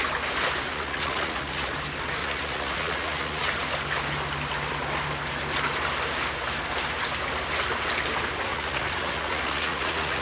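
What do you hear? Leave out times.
Outboard motor of a center-console boat running steadily as it passes, a constant low hum under a steady hiss of wind and water.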